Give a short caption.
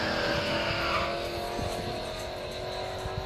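A 2015 Ford Taurus SHO, with its twin-turbo 3.5 L V6, and a Chevrolet Camaro SS V8 accelerate hard off the drag-strip line side by side.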